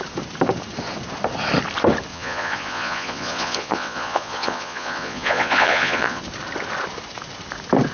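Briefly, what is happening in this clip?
A hooked peacock bass thrashing at the water's surface beside a kayak: irregular splashes and sharp knocks.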